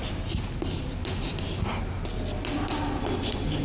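Chalk writing on a blackboard: a run of short, sharp, irregular taps and scratches as a word is written.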